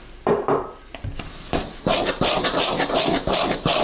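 Two light knocks, then hands squeezing and working crumbly flour dough in a bowl: a run of short rubbing strokes, about three a second.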